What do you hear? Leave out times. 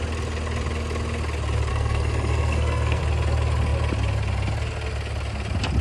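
Diesel engines of a JCB 3DX backhoe loader and a Mahindra 475 DI tractor running steadily, with a few sharp knocks and clatters from the bucket and falling soil during loading.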